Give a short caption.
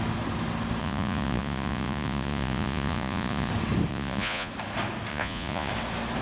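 Diesel engine of a demolition excavator running steadily as its grapple tears into a collapsed timber-and-brick building, with several crashes of splintering wood and falling debris.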